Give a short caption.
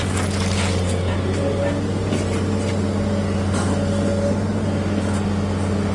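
A machine's engine running steadily at one constant speed, with a few brief knocks over the hum.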